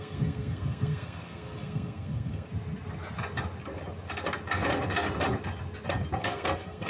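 Hitachi hydraulic excavator's diesel engine running under load as it digs and swings a bucket of soil over to a dump truck. From about four and a half seconds in there is a run of rapid clattering and rattling.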